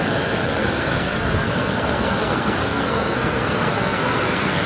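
Muddy floodwater rushing over a low bank and across a flooded field, a steady, even rushing noise.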